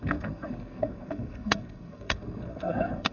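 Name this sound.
oarlock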